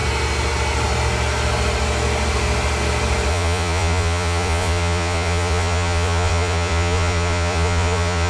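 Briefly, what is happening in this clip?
Tormach 1100 CNC mill running steadily, its spindle turning a single-point thread mill that cuts a 1/4-20 thread in an aluminium part under flood coolant.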